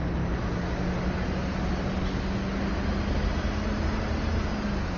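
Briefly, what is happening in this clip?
Steady road noise while cycling.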